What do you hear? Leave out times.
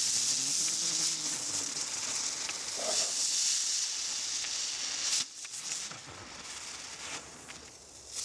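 Dancing Butterfly ground firework fountains spraying sparks.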